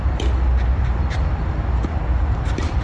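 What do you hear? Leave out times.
Tennis rally.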